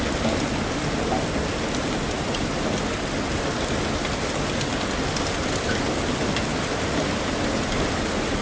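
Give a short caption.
Heavy rain falling steadily, a dense even hiss of rain on surfaces.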